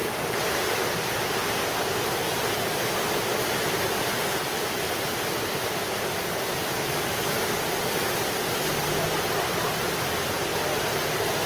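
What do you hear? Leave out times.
River in flash flood: fast, muddy floodwater rushing and churning through standing waves, a loud, steady rushing noise that does not let up.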